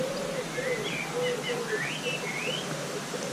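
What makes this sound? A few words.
pigeon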